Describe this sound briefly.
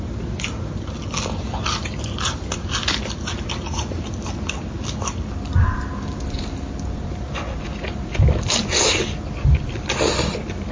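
Close-miked chewing and biting of pizza and crispy boneless fried chicken, with crunches and small wet mouth clicks.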